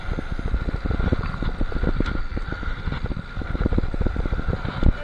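Mountain bike rolling over a rough dirt trail: a dense, irregular rattle of tyres, chain and frame over the bumps, with a sharper knock near the end.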